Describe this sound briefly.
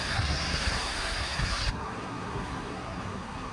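Wind rumbling on the microphone over street traffic, with a faint wavering siren in the background.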